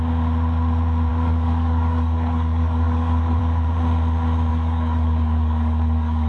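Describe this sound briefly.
Motorboat engine running steadily while cruising on flat water.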